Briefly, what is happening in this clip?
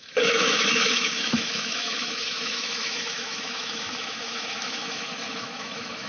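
Toilet tank refilling through a new Korky quiet fill valve just after the water supply is turned on: a few short noises.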